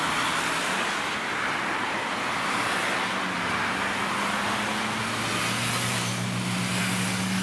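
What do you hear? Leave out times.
Road traffic with a heavy truck engine passing.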